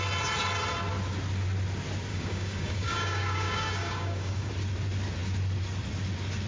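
Diesel locomotive horn sounding as a train passes: one blast that cuts off about half a second in, then a second blast of just over a second about two and a half seconds in, over the steady low rumble of the train.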